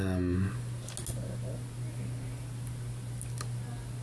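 A short murmured vocal sound falling in pitch, then two sharp computer clicks about a second in and a couple of fainter clicks later, as the selection moves to a new crossword clue. A steady low hum runs underneath.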